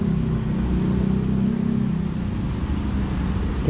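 Honda NC750X parallel-twin engine idling steadily at the roadside, its note easing down slightly in the first half-second.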